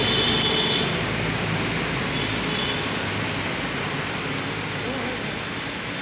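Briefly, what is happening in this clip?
Street noise: passing traffic and men's voices.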